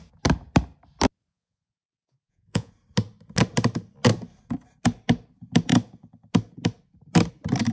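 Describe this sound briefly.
Silicone suction cups on a hand-shaped fidget toy popping and smacking as they are pressed down and pulled off, in quick irregular runs of sharp pops.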